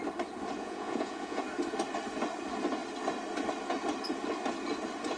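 Passenger train rolling along the track: a steady rush of steel wheels on rail, with a constant run of irregular clicks and rattles from the cars.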